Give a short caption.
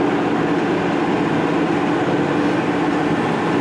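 Case IH Steiger 620 Quadtrac's diesel engine running steadily under heavy load, heard inside the cab while it pulls a nine-shank ripper through hard, dry ground.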